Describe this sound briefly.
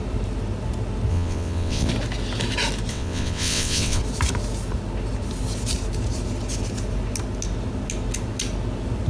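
Cardboard box and paper packaging being handled.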